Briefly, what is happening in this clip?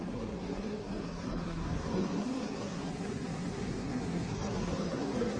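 Diesel engine of a JCB backhoe loader running steadily close by as it clears earth.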